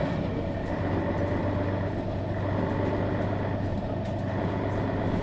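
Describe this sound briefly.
Mercedes-Benz Citaro G articulated bus's Daimler OM 457 hLA diesel engine running.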